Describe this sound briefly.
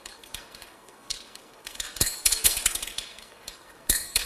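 Steel ball bearings clicking and clinking as they run down the sorting machine's ramp and are knocked by its servo-driven rotary stage into the collecting bins.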